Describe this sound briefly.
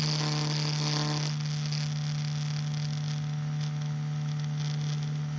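A small engine powering a hang glider drones steadily at one pitch under power while climbing, with wind hissing and buffeting over the microphone in gusts.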